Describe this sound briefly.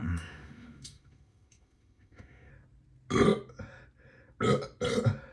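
A man burping several times in quick succession.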